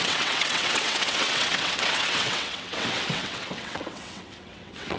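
Packing paper and bubble wrap crinkling and rustling as they are handled inside a cardboard box. The sound is loud and continuous for the first half, then fades to a few scattered crinkles and clicks.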